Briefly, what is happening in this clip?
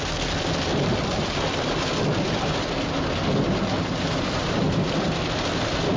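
Rain on a moving car, heard from inside the cabin, over a steady low road and engine rumble.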